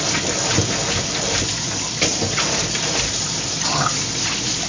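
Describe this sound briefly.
Tap water running steadily into a kitchen sink while dishes are washed, with several clatters of dishware.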